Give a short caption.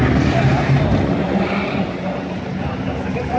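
A drag car's engine running hard through a quarter-mile pass, a steady low engine note under voices.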